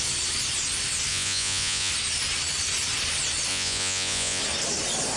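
Steady hiss with faint high squeaks over a low hum, from a wood fire burning in a metal fire basket.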